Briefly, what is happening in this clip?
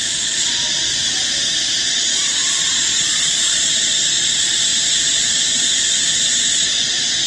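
Cicadas in chorus: a continuous high buzz.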